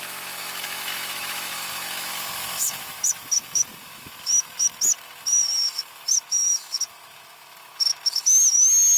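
Mamod SP4 toy steam engine running with a steady hiss. From about three seconds in, its boiler steam whistle sounds in a string of short, high toots, ending in two longer, louder blasts.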